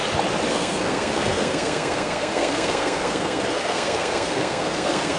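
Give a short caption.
Shallow, clear river running over a gravel riffle: a steady rushing of water.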